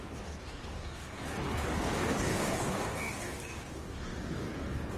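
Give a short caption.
Outdoor nature ambience.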